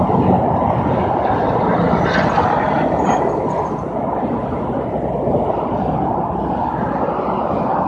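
Steady noise of road traffic on the causeway highway, with no single vehicle standing out. A few faint ticks come about two and a half seconds in.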